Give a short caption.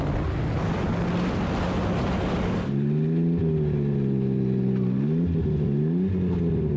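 Snowmobile running at speed, a rush of engine and wind noise.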